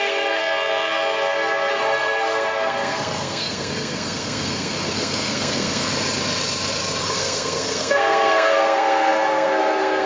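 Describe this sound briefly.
Norfolk Southern GE C40-9W locomotive's air horn blowing two long, very loud blasts.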